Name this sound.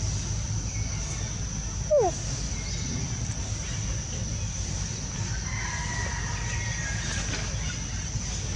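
insects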